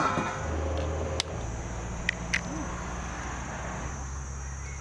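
A low, steady motor rumble that shifts slightly in pitch a couple of times, with a few light clicks over it.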